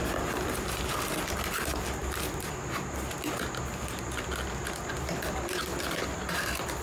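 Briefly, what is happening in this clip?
Unboxing handling noise: a small cardboard box's flaps opened and handled with clicks and taps, over a clear plastic bag that crinkles.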